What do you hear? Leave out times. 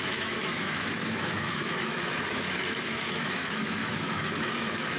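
Toy radio-controlled Monster Jam Grave Digger truck driving across a hardwood floor: its small electric drive motor and gears whir steadily as it rolls.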